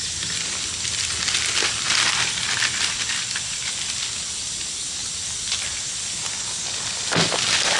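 Clear plastic wrapping crinkling and rustling as a rolled inflatable paddleboard is pulled out of it and unrolled, with two sharp slaps near the end as the board is handled.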